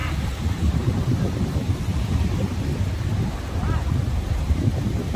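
Steady low outdoor rumble, with a brief wavering high-pitched voice at the very start.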